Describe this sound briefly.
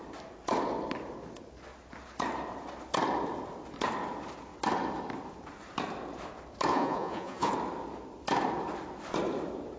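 Tennis balls hit back and forth in a volley drill.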